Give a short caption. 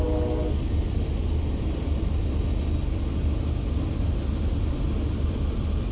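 Diesel locomotive's multi-chime air horn sounding.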